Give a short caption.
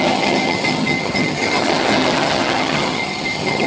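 Small sea waves breaking and washing up over a sandy shore.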